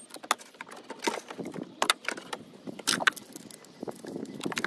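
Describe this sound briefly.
Gloved hands working on the hoses and plastic air-intake pipework in a car's engine bay: irregular sharp clicks, rattles and knocks.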